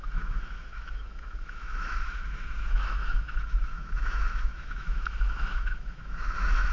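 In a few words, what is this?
skiing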